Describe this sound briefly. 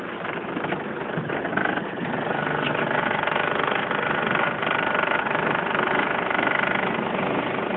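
Boat's outboard motor running steadily, with water noise under it.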